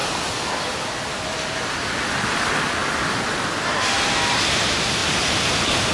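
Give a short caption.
Ocean surf breaking and spraying over coastal rocks: a continuous rush of waves.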